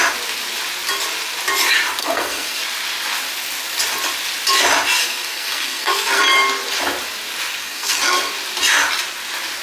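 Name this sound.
stirring food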